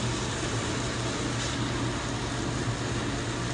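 Steady, gentle sizzle of butter and a little water in a skillet of broccoli and onions cooking on low heat, over a steady low hum.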